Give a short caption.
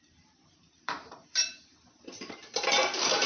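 Fork beating eggs in a ceramic bowl.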